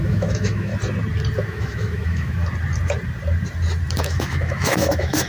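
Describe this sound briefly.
Old English Sheepdog puppy chewing and mouthing a hard plastic treat-dispensing ball on a wooden floor: faint scratching and gnawing.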